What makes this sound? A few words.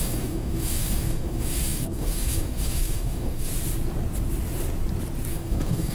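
hair rubbing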